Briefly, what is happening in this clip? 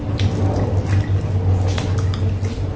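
Wet, sticky eating sounds of a meal eaten by hand: fingers pulling apart somay and fried tofu in a glass bowl, with scattered short clicks over a low steady hum.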